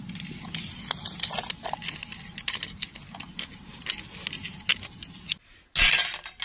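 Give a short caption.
Small plastic clicks and ticks as mini toy dolls and their clip-on plastic dresses are handled.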